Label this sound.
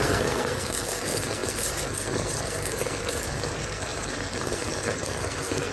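simmering food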